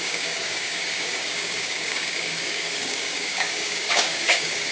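Potatoes in a thick spiced onion gravy sizzling steadily in a frying pan on the stove, the water cooked off. A few short clicks near the end.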